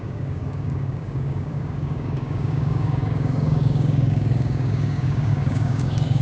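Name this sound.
vehicle engine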